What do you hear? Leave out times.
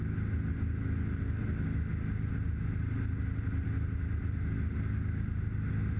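Turbocharged Subaru EA81 engine of a Dragonfly Mk II homebuilt, driving a three-blade Warp Drive propeller directly, running steadily at takeoff power through the takeoff roll and lift-off, heard from inside the cockpit.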